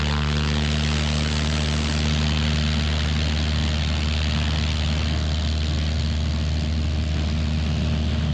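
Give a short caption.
Jodel DR1050 light aircraft's piston engine and propeller opening up to full throttle.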